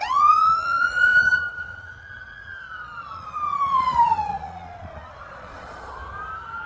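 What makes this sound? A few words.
police siren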